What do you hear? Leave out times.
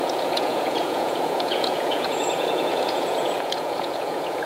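Steady rushing woodland ambience during a snowfall, with scattered light ticks.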